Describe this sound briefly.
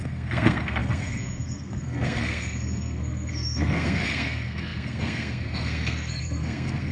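Garbage truck engine running steadily, with a few short knocks and brief hisses.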